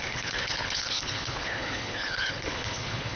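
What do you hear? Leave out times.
Small birds chirping in short calls over a steady rushing background noise, with a few light clicks.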